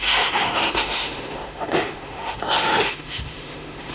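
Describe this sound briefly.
Paper pages of a colouring book being turned by hand: soft papery rustles in several short runs.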